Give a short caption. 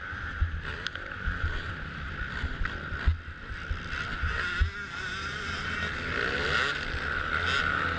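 Kawasaki motocross bike's engine heard on board, run hard at high revs as it races through the pack.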